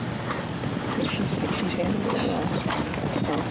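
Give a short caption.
A horse's hooves beating on a sand arena: a run of steady hoofbeats.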